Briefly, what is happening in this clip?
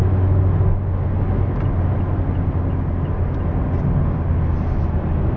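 In-cabin sound of a 2017 Mazda Miata RF's 2.0-litre four-cylinder engine pulling hard on the highway to pass, over tyre and wind noise.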